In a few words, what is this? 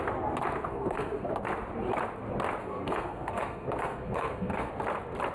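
crowd clapping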